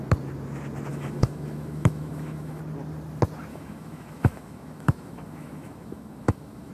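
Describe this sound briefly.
A football being kicked repeatedly in the air.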